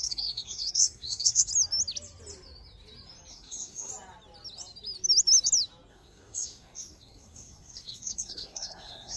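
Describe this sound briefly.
Leaf warbler (cikrak daun, called pare-pare) singing.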